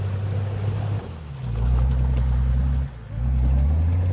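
An off-road 4x4's engine running loud and close, its pitch stepping up and down every second or two as the throttle is worked.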